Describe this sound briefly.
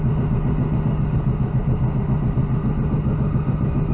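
Running noise of an electric train heard from inside the passenger car: a steady rumble of wheels on rail under a constant low drone.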